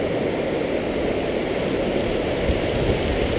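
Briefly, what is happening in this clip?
Ocean surf washing steadily over shallow beach water, a constant rushing hiss, with wind buffeting the microphone in a few low rumbles.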